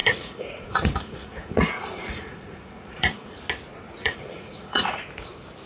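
Perforated metal skimmer scooping cooked rice out of a metal pot onto a metal plate, knocking against the rims in several sharp clinks, the loudest about five seconds in.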